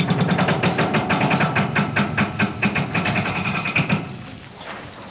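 Hydraulic breaker on a Cat 314D LCR excavator hammering the concrete deck with a rapid, steady run of blows over the running diesel engine; the hammering stops about four seconds in, leaving the engine.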